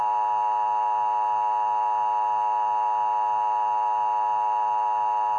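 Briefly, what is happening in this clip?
Emergency Alert System broadcast tones.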